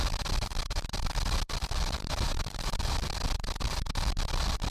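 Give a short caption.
Honda CB750 motorcycle riding at highway speed: loud, distorted wind noise on the camera microphone covers the bike's running, with a few brief dropouts.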